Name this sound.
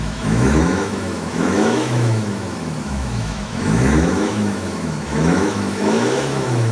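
car exhaust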